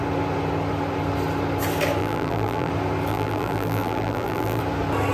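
A steady low machine hum with several fixed low tones, and a faint short hiss about one and a half seconds in.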